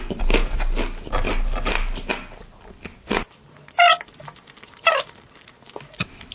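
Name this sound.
chewing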